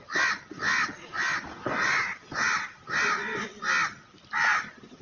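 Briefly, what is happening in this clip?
A crow cawing over and over.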